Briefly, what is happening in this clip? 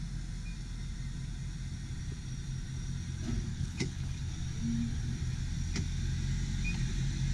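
Motor vehicle driving.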